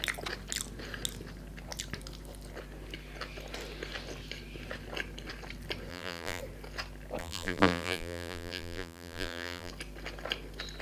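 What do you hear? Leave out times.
Close-miked eating of tandoor-grilled achari momos: biting and chewing, with scattered mouth clicks and soft crunches.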